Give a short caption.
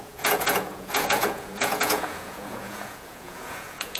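Keys of an Optima typewriter struck in quick runs.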